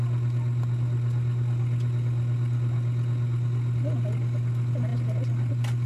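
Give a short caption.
A steady low hum.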